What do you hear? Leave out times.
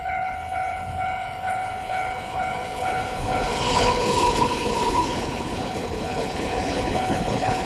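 Level-crossing warning bell ringing in steady, even pulses.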